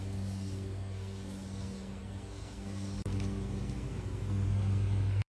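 Steady low mechanical hum with a pitched drone. It breaks off for a moment a little past halfway, comes back louder, then stops dead near the end.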